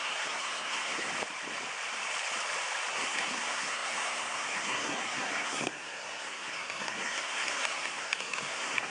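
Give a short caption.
Fast-flowing stream rushing steadily past the rocks, with wind buffeting the microphone now and then.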